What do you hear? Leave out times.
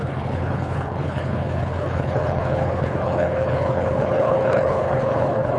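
Socata Rallye 180's four-cylinder Lycoming engine and propeller at full climb power.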